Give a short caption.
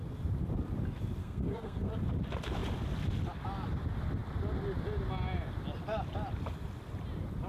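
Wind buffeting the microphone in a steady, gusting low rumble.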